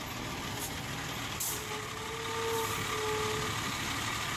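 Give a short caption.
Fire engine's diesel engine running as it pulls up and stops.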